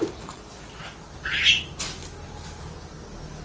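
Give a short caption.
A few short, sharp bird chirps.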